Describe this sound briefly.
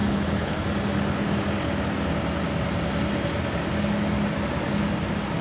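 A steady engine hum, idling and unchanging, over a constant wash of city traffic noise.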